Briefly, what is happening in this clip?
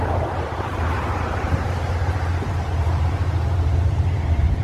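A large engine running steadily: a low drone under a rushing noise.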